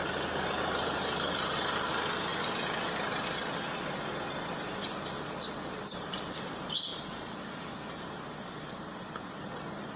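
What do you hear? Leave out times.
Steady outdoor forest ambience with a soft, even hiss.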